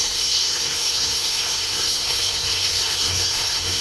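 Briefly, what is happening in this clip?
Angle grinder with a cutting disc running under load, cutting a fiberglass bulkhead panel along a marked line.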